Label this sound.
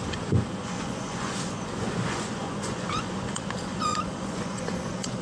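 kitten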